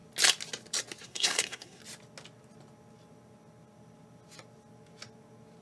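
A small Pokémon promo card pack being torn open in two short rips about a second apart, followed by a few faint clicks as the cards are handled.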